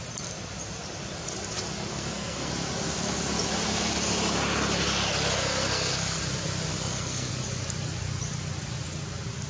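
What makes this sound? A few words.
engine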